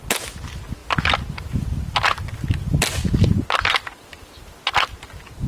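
Airsoft pistol firing a string of sharp pops, roughly one a second, with wind rumbling on the microphone.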